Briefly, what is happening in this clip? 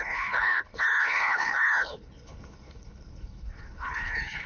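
A flock of house crows cawing harshly, many short calls overlapping in quick runs, as they squabble over food.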